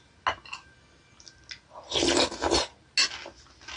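Metal spoon clinking sharply against a ceramic soup bowl three times, with a short stretch of close-up eating noise, mouthing and chewing a spoonful of borscht, a little after halfway.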